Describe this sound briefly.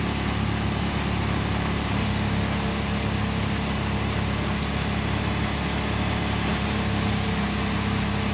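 Engine-driven threshing machine running steadily as dried mustard plants are fed into it, a constant low mechanical drone.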